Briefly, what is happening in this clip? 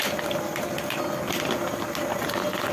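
Plastic tteokbokki packet crinkling and crackling as it is torn open and handled.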